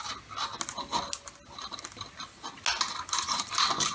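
Small metallic clicks and scraping of tongue-and-groove pliers on a cable crimp sleeve, with rustling of the wire cable being handled; two sharper clicks in the second half. The sleeve is the wrong size for the cable and will not crush.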